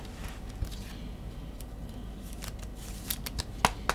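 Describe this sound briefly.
Handling noise from trading cards and their packaging on a table.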